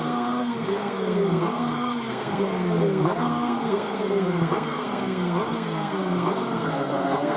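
Several racing kart engines running together as the karts pass. Their pitch climbs and drops again and again, about once a second, with several engines overlapping.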